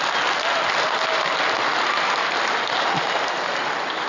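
Congregation applauding, a steady patter of many hands that slowly fades, with a few scattered voices mixed in.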